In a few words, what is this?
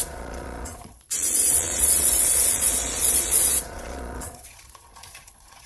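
air nozzle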